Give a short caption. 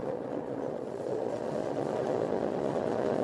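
Inside a moving bus: a steady engine hum and road noise that grows louder and eases off again as the bus drives along.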